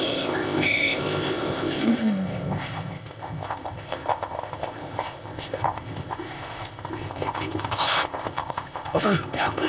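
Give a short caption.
Vacuum motor running steadily with a whine as it blows couch debris through hoses into a clear helmet.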